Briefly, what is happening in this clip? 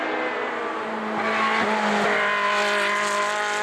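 GT race cars with V8 engines, a Mercedes SLS AMG GT3 and Ferrari 458s, passing one after another at speed, engine pitch repeatedly rising and falling through gear changes and braking for corners.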